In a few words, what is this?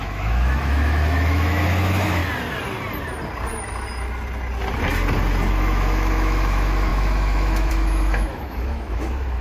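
garbage truck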